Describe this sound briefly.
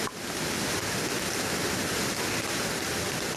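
Steady rain in a forest mixed with rushing stream water, an even hiss with a few faint scattered ticks.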